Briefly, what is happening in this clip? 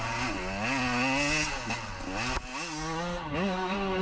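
KTM 150 two-stroke dirt bike engine being ridden hard, revving up and falling back over and over as the throttle is worked.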